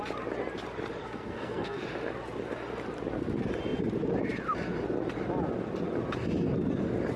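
Background chatter of people's voices under steady wind noise on the microphone.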